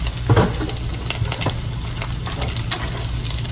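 Diced bacon sizzling and crackling in a hot skillet as a utensil stirs it, with a knock about half a second in.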